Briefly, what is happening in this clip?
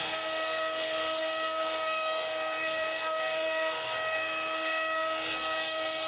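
CNC router spindle running, with a steady high whine over the hiss of the bit routing a relief pattern into a wooden panel.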